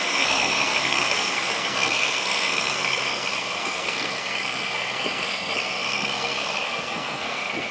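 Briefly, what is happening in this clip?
Cummins ISM 10.8-litre six-cylinder turbo diesel of a semi truck running.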